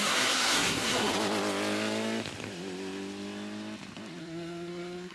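Mitsubishi Lancer Evolution rally car's turbocharged four-cylinder engine at full throttle, passing close with a hiss of tyre spray on the wet road and accelerating away. The engine note climbs and drops through three quick upshifts about a second and a half apart, then fades as the car pulls away.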